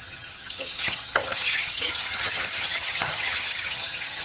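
Slit green chillies sizzling steadily in hot oil in a kadhai, with a few knocks of a slotted spoon against the pan as they are turned.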